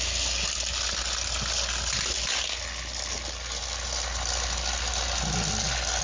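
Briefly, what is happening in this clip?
Battery-powered Thomas & Friends toy engines running on plastic track: a whirring motor with a rattling clatter of wheels and couplings.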